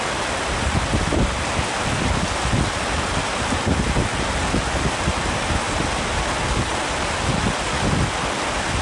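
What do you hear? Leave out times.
Heavy rain on a tent: a dense, steady hiss with frequent irregular low thumps.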